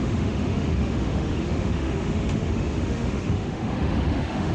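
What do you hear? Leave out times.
Wind and surf on an open beach: a steady rushing noise, with wind buffeting the microphone.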